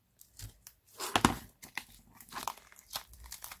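Sellotape being slit with a craft knife and peeled off a cured silicone mould block, crinkling and tearing in short irregular bursts, the loudest about one and a half seconds in.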